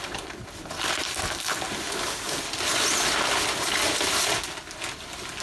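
A nylon stuff sack being handled and packed, rustling and crinkling in irregular bursts, loudest a little past the middle.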